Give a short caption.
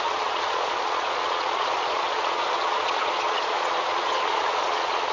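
Shallow stream running over rocks in a small white-water riffle: a steady, even rush of water.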